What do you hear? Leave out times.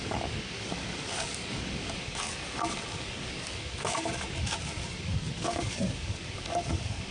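Empty plastic bottle being bitten and pawed by a puppy: scattered faint crinkles and light taps, a few of them sharper clicks.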